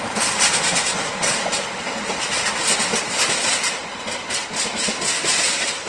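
Slovenian Railways class 713 electric multiple unit rolling past close by, its wheels clattering in a quick, uneven rhythm over a steady hiss. The hiss drops away and the sound grows quieter near the end.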